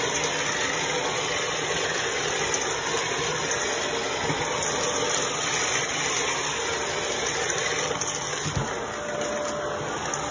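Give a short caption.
Vacuum cleaner running steadily on carpet with a faint steady whine, with crackles and small rattles as buttons, beads and pom-poms are sucked up.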